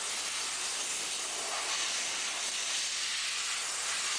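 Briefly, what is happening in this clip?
High-pressure steam cleaner's gun hissing in long steady blasts of steam.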